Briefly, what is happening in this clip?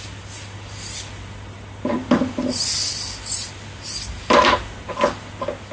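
Robot parts being handled and fitted together on a wooden table.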